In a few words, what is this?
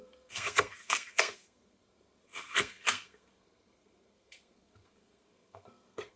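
knife chopping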